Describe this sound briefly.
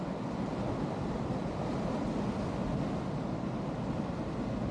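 Sea surf breaking and washing over boulders, with wind buffeting the microphone.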